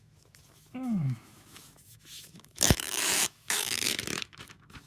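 Packaging being pulled and lifted from a white box, with a sharp rustling, tearing noise that lasts about a second and a half from near the middle. A short low voice sound, falling in pitch, comes about a second in.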